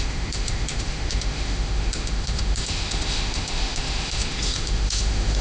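Computer keyboard keys tapped in an irregular run of faint clicks as a passphrase is typed at a terminal prompt, with one louder keystroke a little past four and a half seconds in.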